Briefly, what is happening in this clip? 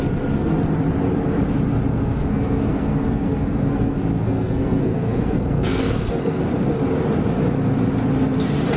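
Mercedes-Benz Citaro G articulated bus with a natural-gas engine and ZF 6HP automatic gearbox, heard from inside the cabin while driving, its engine giving a steady drone.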